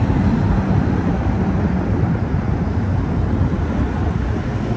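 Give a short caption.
City street traffic noise, cars passing on the road.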